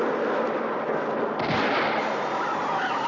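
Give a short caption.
A car approaching, louder and louder.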